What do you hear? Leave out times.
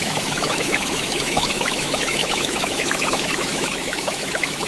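Aquarium's internal filter churning the water: a steady trickling, splashing water sound with fine bubbling.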